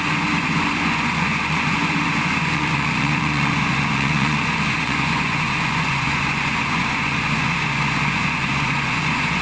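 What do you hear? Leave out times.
Open-cockpit biplane's engine running steadily in flight, with the loud rush of the slipstream over the wing-mounted microphone.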